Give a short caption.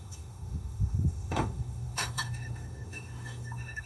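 Wire whisk stirring egg custard in a glass pie dish, the wires clinking against the glass now and then; a few sharper clinks ring briefly. A steady low hum runs underneath.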